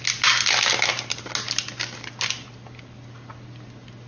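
Thin clear plastic wrapping crinkling and crackling as it is pulled off a coiled bundle of wired earphones. The crackles come thick and fast, then stop about two and a half seconds in.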